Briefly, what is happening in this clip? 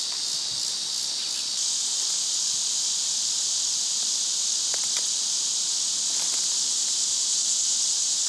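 Steady, high-pitched buzzing of an insect chorus.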